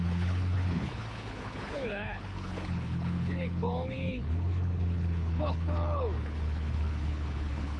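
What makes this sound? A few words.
jet ski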